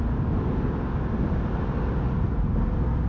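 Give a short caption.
A 2019 Ford Mustang GT's 5.0-litre V8 pulling uphill at moderate revs, its pitch rising and falling several times as the car speeds up and eases off. Heavy wind rumble and tyre noise come through the open convertible top.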